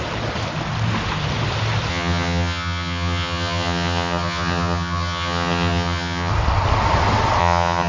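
Water rushing along a moving boat's hull, with wind buffeting the microphone over a steady low drone. The rush grows a little louder near the end.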